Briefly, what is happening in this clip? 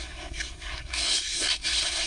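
Irregular rustling and scraping noises close to the microphone, in uneven bursts.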